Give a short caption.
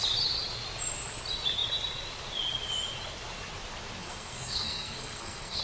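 Outdoor ambience of small birds chirping and calling over a steady low background noise.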